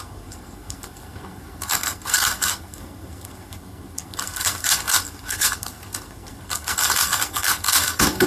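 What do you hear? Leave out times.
Plastic 3x3 speed cube being turned fast, in about eight bursts of rapid clicking and rattling broken by short pauses.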